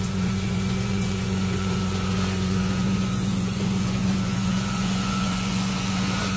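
Carpet extraction wand drawing water out of the carpet, a steady rushing suction over the constant low hum of the cleaning machine.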